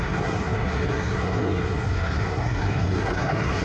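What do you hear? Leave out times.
Jet aircraft engine noise carrying across the airfield as a steady low rumble.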